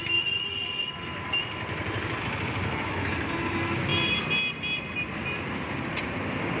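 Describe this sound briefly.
Road traffic heard from a moving vehicle: steady engine and road noise, with many short horn toots of different pitches from the surrounding vehicles.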